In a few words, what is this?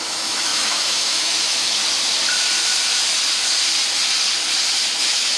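frying pan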